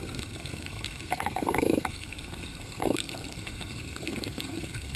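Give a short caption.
Underwater sound picked up through an action camera's waterproof housing: a muffled wash of water with irregular knocks and clicks.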